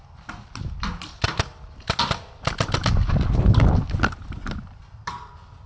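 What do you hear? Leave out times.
Paintball markers firing: scattered single pops.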